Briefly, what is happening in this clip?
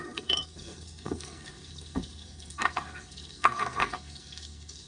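Hands working bread dough in a large mixing bowl: scattered knocks and taps against the bowl.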